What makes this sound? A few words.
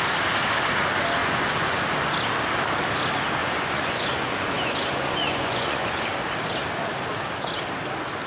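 bird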